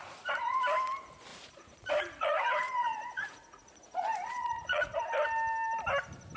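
Beagles baying on a rabbit's trail: three drawn-out howling cries, the last and longest nearly two seconds, broken by short sharp barks.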